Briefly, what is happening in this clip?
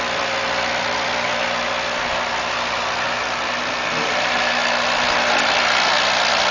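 Small mains-powered machine, likely the air pump feeding the tubing, running steadily.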